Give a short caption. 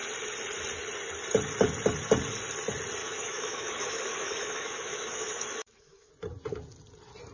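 Chicken karahi masala sizzling steadily in a pot as it is fried and stirred with a wooden spoon.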